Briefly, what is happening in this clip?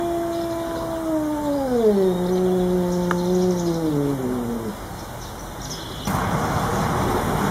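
Cat's territorial growl-yowl.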